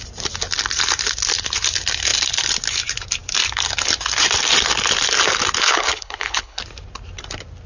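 A trading-card pack's wrapper crinkling and tearing as it is opened by hand, loudest about four to five and a half seconds in, then a few light clicks as it dies away.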